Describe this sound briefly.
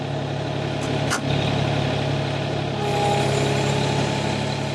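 Sany SY35U mini excavator's diesel engine running steadily while its hydraulics lift a load.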